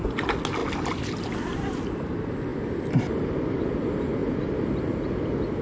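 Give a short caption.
Steady wind-and-water noise at the water's edge.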